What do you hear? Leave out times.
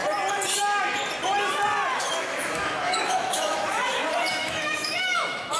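Basketball game sound in a gym: a ball bouncing on the hardwood court amid steady crowd chatter, with scattered short knocks.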